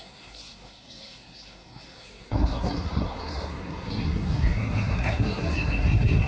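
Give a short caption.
Small birds chirping faintly over quiet outdoor air.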